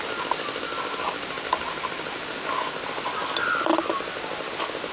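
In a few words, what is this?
dirt bike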